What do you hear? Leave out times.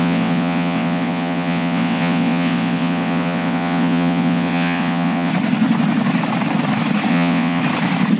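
Helicopter rotors chopping steadily in rapid, even pulses.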